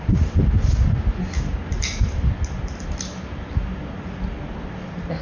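Metal spoon clinking and scraping against a small stainless-steel bowl as broth is spooned into it: a string of light clinks in the first half, over low dull knocks against the table.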